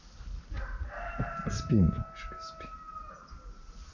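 A rooster crowing faintly: one long held crow of about two seconds, starting about a second in and dropping slightly at its end.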